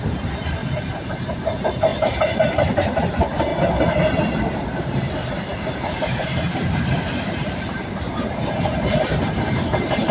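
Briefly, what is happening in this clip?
A freight container train rolling past: steady wheel-on-rail rumble and clatter that swells and eases as the wagons go by, with a faint high metallic whine from the wheels.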